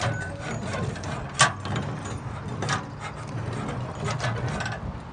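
Scattered clicks, rattles and knocks from a wheeled hot-rubber crack-sealing applicator and its bander shoe being worked over asphalt, over a steady low hum. One sharp knock comes about a second in.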